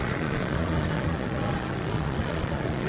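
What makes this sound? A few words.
motor vehicle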